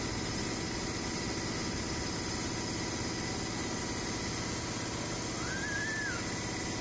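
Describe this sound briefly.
An engine idling steadily with a low rumble.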